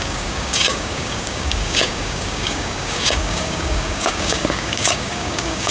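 Cleaver chopping red chilies on a round wooden chopping board: about eight sharp knocks of the blade on the wood, roughly one a second at first, then several in quick succession past the middle.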